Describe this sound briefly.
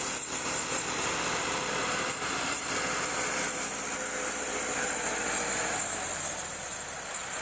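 Massey Ferguson 385 tractors' four-cylinder diesel engines running hard under load, pulling a fully loaded sugarcane trolley that is stuck.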